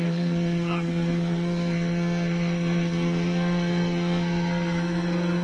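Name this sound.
model airplane engine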